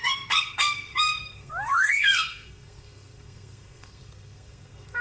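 Indian ringneck parakeet calling: a quick run of short, sharp rising notes, about four a second, then one longer call that rises and falls. After a pause, one short call near the end.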